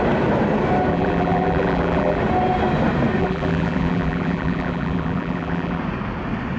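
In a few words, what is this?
freight train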